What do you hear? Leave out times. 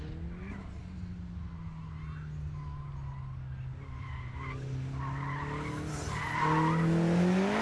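AWD 1990 Dodge Colt's 4G63 inline-four engine revving up and down through autocross corners, with tyres squealing.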